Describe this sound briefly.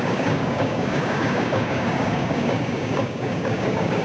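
Large crowd of school supporters singing and chanting together in a big indoor sports hall: a loud, steady wall of voices.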